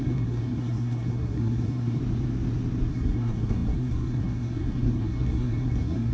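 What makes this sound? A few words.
propane burner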